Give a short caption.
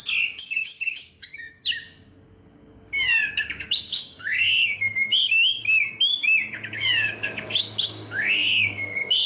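Orange-headed thrush (anis merah) singing loudly.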